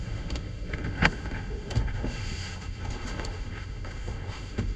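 Steady low rumble of a vehicle, with scattered knocks and clicks and one sharp knock about a second in.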